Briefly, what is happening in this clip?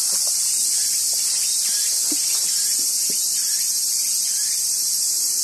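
A steady, high-pitched drone of insects in the summer woods.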